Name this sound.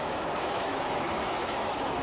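freight train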